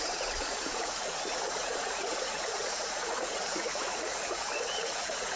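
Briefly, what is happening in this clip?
Jungle river water flowing and trickling steadily, with a steady high hiss above it and a few faint, short chirps scattered through.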